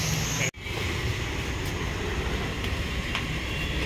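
Steady road traffic noise on a busy street, vehicles running and passing, with a brief drop-out about a second in.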